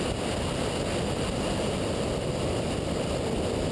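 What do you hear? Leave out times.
2007 Shelby GT500 driving at a steady pace on track: a constant, loud mix of engine, tyre and wind noise with no shifts, revving or other changes.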